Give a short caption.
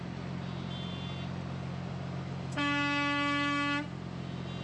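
Semi truck's air horn pulled from the cab.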